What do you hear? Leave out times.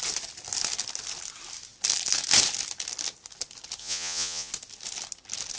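Clear cellophane wrap crinkling as it is pulled and worked off a plastic tray of diamond painting drill bags.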